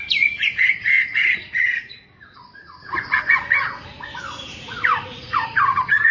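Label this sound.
shama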